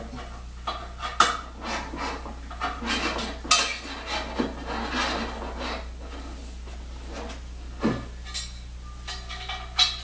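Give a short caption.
Aluminium extrusion and metal fittings clinking and knocking while a set screw is loosened and the extrusion is worked into the table's slot.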